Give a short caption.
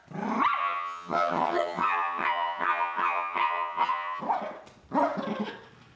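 Miniature pinscher barking repeatedly in quick runs of sharp, high barks.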